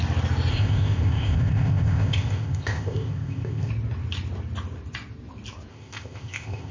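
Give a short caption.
Close-miked mouth sounds of chewing rice and soto betawi.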